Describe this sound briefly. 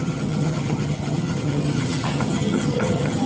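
Graphite pencil shading on paper: a steady, scratchy rasp of quick strokes.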